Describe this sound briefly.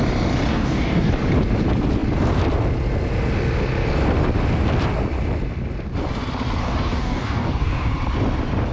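Enduro motorcycle engine running under load on a gravel road, heard from the rider's own bike.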